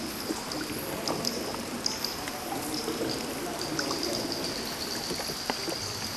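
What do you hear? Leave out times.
Water trickling and flowing in an underground river, with scattered drips and small splashes. A steady high-pitched tone runs underneath.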